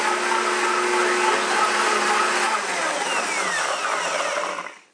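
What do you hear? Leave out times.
Blendtec blender running its preset sauces-and-dressings cycle on a thin liquid dressing: a steady motor whine over the churning liquid.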